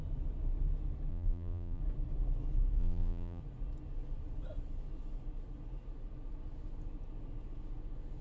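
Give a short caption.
Car road noise heard inside the cabin while driving: a steady low rumble of engine and tyres.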